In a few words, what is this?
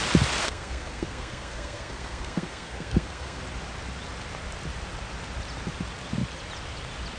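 rain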